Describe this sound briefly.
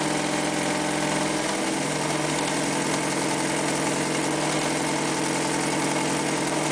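Early-1960s Mitsubishi MAZ4 all-metal sewing machine running steadily, stitching through fabric.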